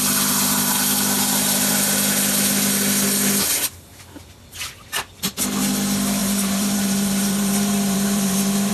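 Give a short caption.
Espresso machine's water pump running with a steady hum, flushing clean water through the machine to rinse out the descaler.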